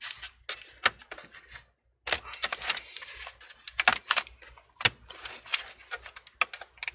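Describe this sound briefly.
Plastic pry tool working along the seam of an MSI GF63 Thin laptop's plastic bottom cover, with rapid, irregular clicks and snaps as the cover's clips come loose, and some scraping between them.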